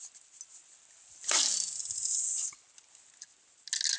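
A fishing cast: a sudden whoosh with a falling sweep as the rod swings, and line hissing off the reel for about a second before it cuts off. A short sharp rattling click follows near the end.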